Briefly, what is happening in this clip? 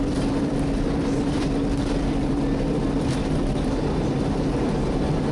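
Volvo B7TL bus's engine cooling fan whining steadily over engine and road rumble, heard from inside the bus.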